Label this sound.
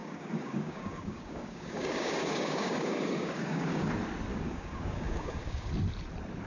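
waves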